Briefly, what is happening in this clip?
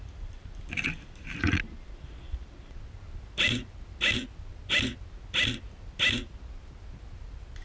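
Airsoft rifle firing single shots in three groups.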